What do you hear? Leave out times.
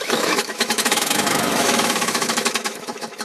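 Brief hiss of aerosol starting fluid sprayed into the mower's intake.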